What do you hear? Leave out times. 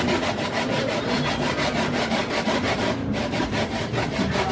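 A kitchen knife sawing back and forth through a whole, partly frozen fish on a cutting board.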